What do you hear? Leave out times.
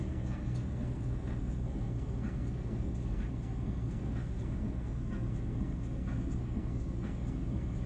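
Fendt tractor's diesel engine running steadily under way on the road, heard from inside the cab.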